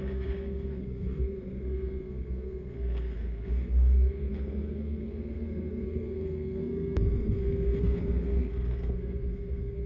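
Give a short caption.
Four-wheel drive vehicle driving on a sand track: an engine drone that rises and falls with speed, over a heavy low rumble.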